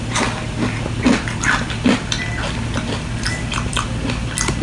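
A person chewing a crunchy Takis rolled tortilla chip: faint crunches about every half second for the first two seconds, then fewer and quieter ones.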